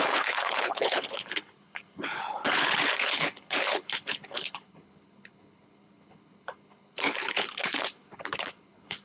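Crinkling and crackling of a plastic anti-static bag being torn open and handled, in three bursts, with a few light clicks near the end.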